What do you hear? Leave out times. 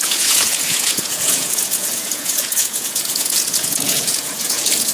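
Dry leaves rustling and crackling on dirt under young puppies' paws as they scamper about, with many small scattered clicks and scuffs.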